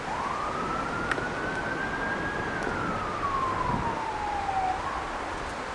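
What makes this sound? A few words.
siren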